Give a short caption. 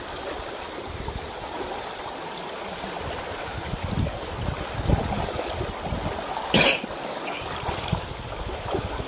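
River water flowing steadily.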